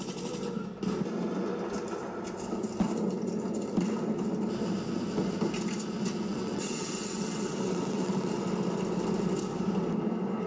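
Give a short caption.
Loud, continuous rapid gunfire, machine-gun fire going on without a break.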